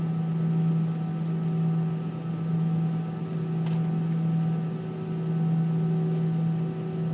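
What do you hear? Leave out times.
Airbus A319 jet engines at taxi power, heard from inside the cabin: a steady low drone that swells and fades slowly, with a few steady whining tones above it.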